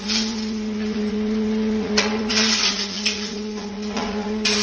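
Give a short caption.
Half-jaali glass grinder, belt-driven by an electric motor, running with a loud, steady hum.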